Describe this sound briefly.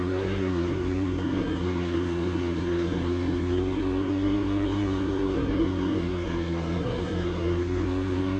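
Dirt bike engine running under throttle while climbing a rocky trail. The pitch holds fairly steady with small rises and falls.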